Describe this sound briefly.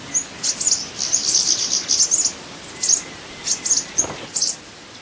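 Small songbirds chirping.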